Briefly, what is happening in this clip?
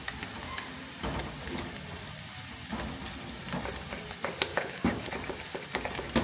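Oil sizzling as sliced onion, whole dried red chillies, curry leaves and cumin fry for a tadka in an aluminium karahi, with a spoon stirring and scraping through it. The spoon clicks on the pan now and then, with a few sharper knocks against the metal.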